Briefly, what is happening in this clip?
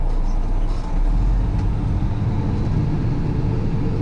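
Diesel engine of a semi truck tractor running as the tractor, with no trailer, maneuvers slowly.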